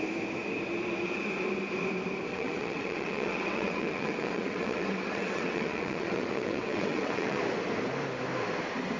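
Metro-North electric multiple-unit train running past the platform close by, its running noise carrying a steady high whine; the sound eases off near the end.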